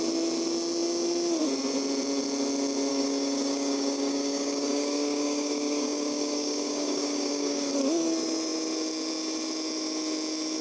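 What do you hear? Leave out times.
The 1973 BMW R75/5 motorcycle with sidecar runs at road speed with a steady engine whine whose pitch sinks slowly.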